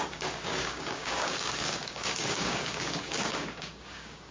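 Rustling and crinkling of baby clothes and a sock being handled and packed together, in irregular bursts that die down after about three and a half seconds.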